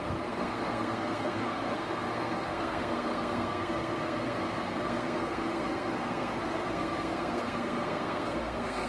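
Metal lathe running steadily, a constant machine hum while a part is turned.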